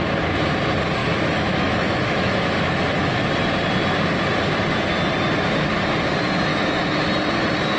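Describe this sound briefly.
Boeing 747 jet engines running on the ground during engine start-up.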